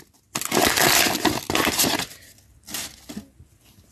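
Card-pack packaging crinkling and tearing as a hockey card pack is worked open by hand: a dense crackling burst starting about half a second in and lasting nearly two seconds, then a few faint clicks.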